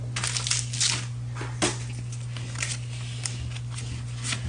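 Pokémon trading cards being handled and slid apart in the hands: a string of irregular soft rustles and flicks, busier in the first couple of seconds, over a steady low hum.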